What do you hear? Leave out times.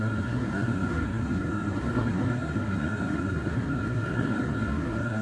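Cabin noise of a Boeing 737-800 climbing after takeoff: its CFM56-7B turbofan engines run at climb power, a steady rumble overlaid with several held whining tones.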